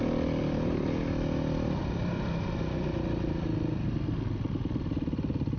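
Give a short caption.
Dirt bike engine heard on board while riding, running steadily.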